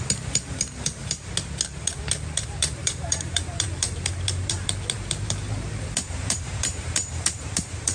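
Rapid, even hammering: about three sharp, ringing strikes a second on metal, with a short pause partway through.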